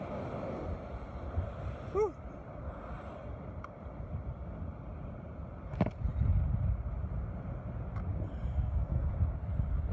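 Strong wind buffeting the microphone over surf washing against shore rocks, a steady low rumble. A brief squeak comes about one and a half seconds in, and a sharp knock about five and a half seconds in, after which the rumbling gets heavier.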